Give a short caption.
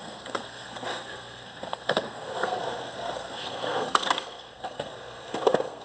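Skateboard rolling on street pavement, its wheels rumbling, with several sharp clacks of the wooden deck striking the ground.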